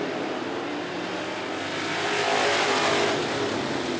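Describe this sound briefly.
Engines of a pack of classic dirt-track race cars running around the track.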